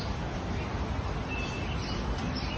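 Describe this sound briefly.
Steady background noise, strongest in the low end.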